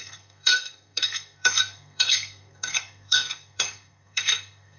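A utensil knocking and scraping against a small glass bowl of vinaigrette with chopped onion, in short, sharp strokes about two a second.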